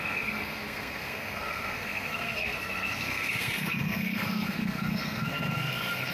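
Two dogs growling at each other as they play-fight: a short rough growl swells about three and a half seconds in, over a faint outdoor background.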